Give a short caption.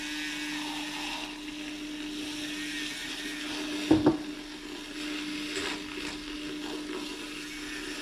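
Small handheld battery frother whirring steadily in a glass of coffee.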